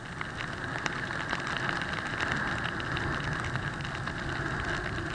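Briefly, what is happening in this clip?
Snowboard riding through deep powder snow: a rushing hiss of the board and snow spray that swells and fades, with wind buffeting the camera microphone and light pattering of snow on the camera.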